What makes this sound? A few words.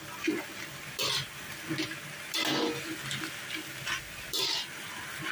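wok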